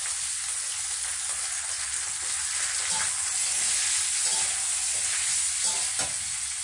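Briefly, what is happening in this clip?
Baby mustard greens dropped into hot oil in a wok, setting off a loud, steady sizzle that starts at once.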